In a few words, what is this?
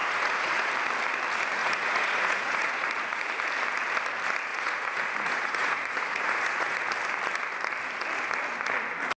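applause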